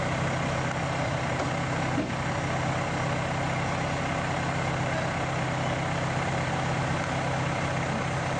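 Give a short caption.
Off-road 4x4's engine idling steadily.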